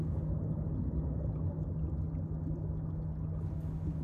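A low, steady rumbling drone with a muffled, watery churn.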